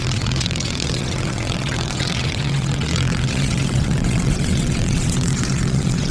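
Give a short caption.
Piston V-12 aero engines of WWII fighters running steadily at taxi power.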